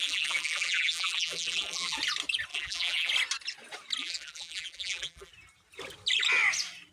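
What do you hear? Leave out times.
A flock of budgerigars chattering, many birds calling at once.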